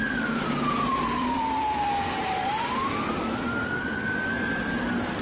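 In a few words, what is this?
siren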